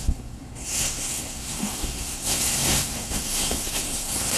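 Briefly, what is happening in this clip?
Handling noise from a plastic-wrapped gaming chair.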